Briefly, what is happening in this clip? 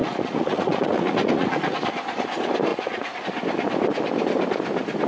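Narrow-gauge steam train running past, with a fast rhythmic clatter from the wheels and locomotive.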